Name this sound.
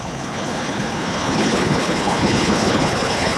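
electric train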